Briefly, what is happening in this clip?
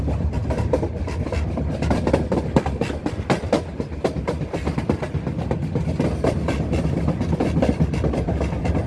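Metre-gauge passenger train running, heard from inside the coach.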